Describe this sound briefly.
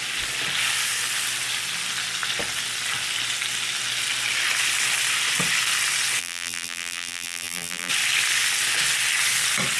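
Chicken frying in a pan, a steady sizzle throughout, with a few light clicks.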